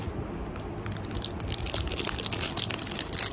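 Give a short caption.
Plastic packaging crinkling and tearing in bursts as a parcel is unwrapped and plastic-bagged hair claw clips are handled, over a low steady hum.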